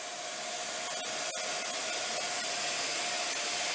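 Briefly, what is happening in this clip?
Hardinge GX-1000 CNC vertical machining centre standing powered up but not cutting: a steady fan-like hiss with one constant mid-pitched hum.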